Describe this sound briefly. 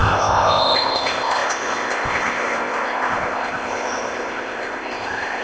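Volleyball rallies in a large gymnasium: the ball being bounced and struck, sneakers squeaking on the hardwood court, and players' and spectators' voices echoing in the hall.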